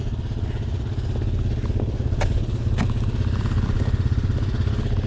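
ATV engine idling steadily, with two sharp clicks about halfway through as the plastic traction boards are picked up.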